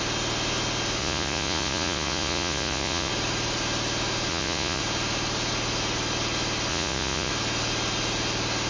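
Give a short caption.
John Deere 8.1-litre inline-six marine turbodiesel running under load on an engine dynamometer.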